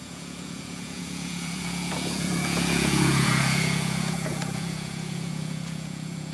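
A motor vehicle passing by: its engine hum grows louder to a peak about halfway through, then fades away.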